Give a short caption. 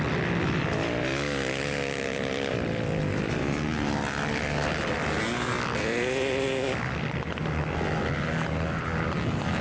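Dirt bike engines revving hard, the pitch climbing and dropping again and again as the riders accelerate, shift and back off.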